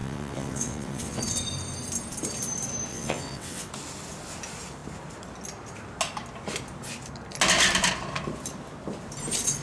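Keys jingling and clinking as a key works the lock of a metal gate, with a louder metallic rattle about seven and a half seconds in.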